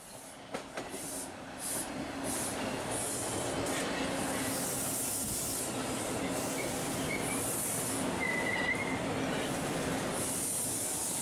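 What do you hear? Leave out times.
Subway train running past on open track: a steady rumble with clickety-clack from the wheels, and high-pitched wheel squeal coming and going in repeated bursts.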